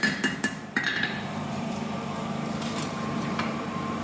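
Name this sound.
hammer and anvil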